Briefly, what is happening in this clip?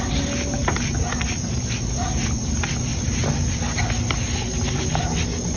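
Two beagles licking ice cream from a paper cup: wet lapping with many small irregular clicks of tongues against the cup. A steady insect chirr runs behind.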